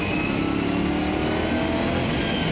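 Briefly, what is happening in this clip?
Lotus Esprit's twin-turbo V8 racing engine under hard load. Its pitch climbs through the revs and drops away again several times as the car accelerates and slows for corners.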